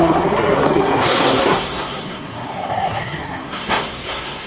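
Automatic interior door of a Swiss passenger coach sliding open with a loud rush of noise lasting about a second and a half, then a shorter rush about four seconds in, over the steady low hum of the standing train.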